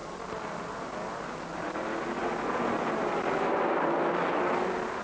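Single-seater racing car's engine running at speed as it passes, growing louder, loudest about four seconds in, then fading away.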